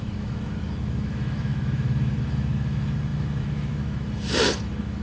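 Steady low hum throughout, with one short scrape near the end, about four and a half seconds in: a savanna monitor lizard's claws or jaws scuffing the plastic tub as it handles a cricket.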